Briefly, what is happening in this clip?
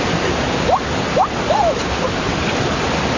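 Swollen stream rushing and cascading over rocks: a steady, unbroken noise of water.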